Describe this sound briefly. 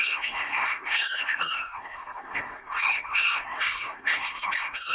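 A litter of young puppies whining and yelping together.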